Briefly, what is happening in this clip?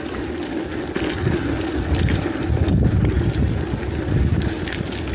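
Mountain bike rolling along a dirt trail: steady tyre rumble with irregular knocks from bumps in the surface.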